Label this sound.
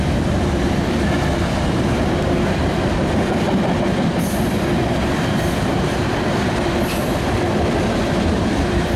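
freight train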